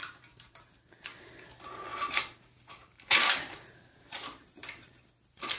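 Clinking and rattling of a Christmas tree stand's metal fittings as the trunk pole of an artificial tree is fitted into it and handled. The knocks come one after another, with the loudest clatter about halfway through.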